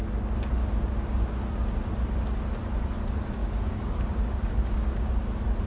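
Rain ambience: a steady low rumble and faint hum, with scattered soft ticks.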